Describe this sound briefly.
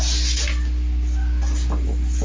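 Paper greeting cards being handled and stood up on a table, with a few soft rustles and light taps, over a steady low electrical hum.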